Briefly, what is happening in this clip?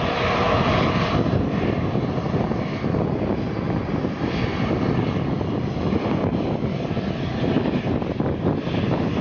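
Embraer E195's two GE CF34-10E turbofan engines running at taxi power.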